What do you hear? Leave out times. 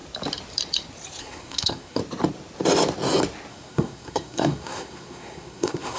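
Box cutter blade slicing along the edges of a sealed cardboard box: scattered short scrapes and clicks.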